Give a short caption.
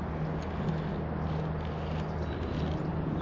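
A steady low motor drone.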